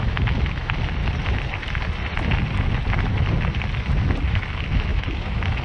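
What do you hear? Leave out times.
Bicycle tyres crunching steadily over a gravel trail, a continuous crackle of small stones, under a low rumble of wind buffeting the moving camera's microphone.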